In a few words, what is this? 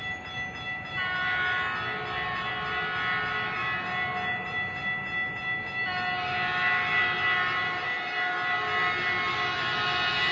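train horn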